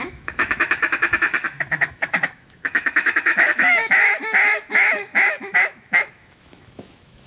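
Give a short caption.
Duck calls blown by hunters.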